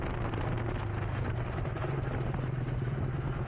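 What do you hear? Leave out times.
Rental go-kart engine running steadily, heard from the driver's seat.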